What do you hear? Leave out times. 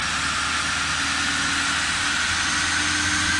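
Ford Transit Custom van's 2.2 TDCi four-cylinder diesel running on a rolling-road dyno under a steady rush of noise, with a whine that climbs slowly in pitch. The engine note and overall level rise gradually as speed builds on the rollers.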